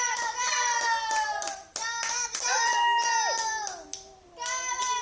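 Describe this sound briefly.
Lhasa apso howling ("singing") in a series of drawn-out, wavering calls.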